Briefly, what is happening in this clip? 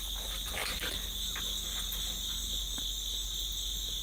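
Steady high-pitched insect trilling, like crickets.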